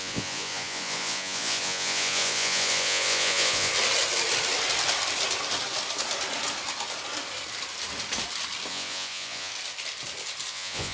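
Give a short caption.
Brick-built model train, a modified Bluebrixx ET 420 electric multiple unit, running on plastic toy track.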